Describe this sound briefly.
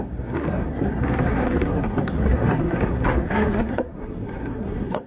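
On board a vintage Lisbon tram in motion: the steady rumble and rattle of the car body and steel wheels running on street rails, with a few sharp knocks along the way.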